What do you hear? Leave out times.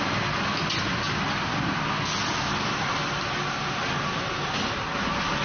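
Five-station 5-gallon bottled-water filling machine running: a steady mechanical hum and hiss with a few sharp clicks.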